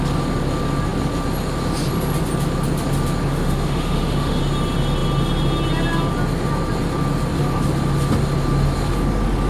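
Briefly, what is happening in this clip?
Interior of a Neoplan USA AN459 articulated diesel transit bus: the engine idles at a stop.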